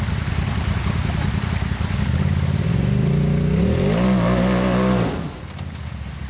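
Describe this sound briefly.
Side-by-side UTV engine revving hard on a steep hill climb.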